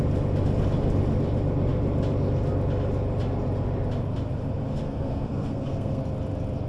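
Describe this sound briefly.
Mercedes-Benz O 530 Citaro Facelift city bus engine heard from inside the passenger saloon while driving.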